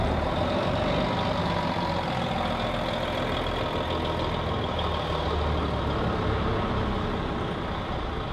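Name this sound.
bus engine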